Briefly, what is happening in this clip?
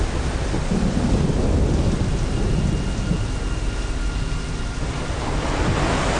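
Thunderstorm.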